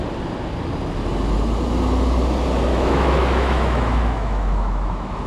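Road traffic noise: a steady low rumble of motor vehicles that swells about one and a half seconds in and eases after about five seconds.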